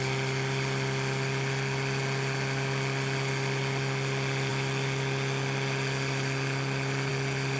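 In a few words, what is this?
fire pump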